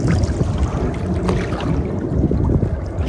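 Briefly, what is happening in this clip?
Wooden rowboat under oars: water rushing along the hull as the blades pull, with repeated knocks of the oars working in their oarlocks.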